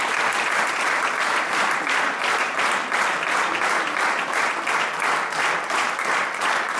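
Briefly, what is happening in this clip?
Audience applauding in a large hall.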